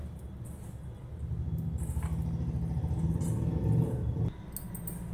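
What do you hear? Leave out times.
Chicken strips being tossed by hand in flour in a stainless steel bowl, with a few sharp clinks as the hand and bangles knock the bowl.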